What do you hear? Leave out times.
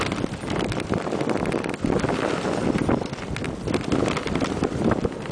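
Husky-drawn dog sled running over snow: a steady rushing noise with many small knocks and rattles from the sled, and wind buffeting the microphone.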